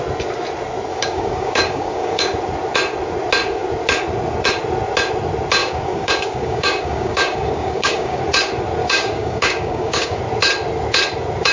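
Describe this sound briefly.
Hand hammer forging a hot leaf-spring steel bar on an anvil.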